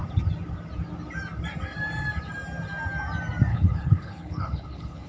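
A rooster crowing: one long held call of about two seconds that drops slightly in pitch at its end, over a steady low rumble.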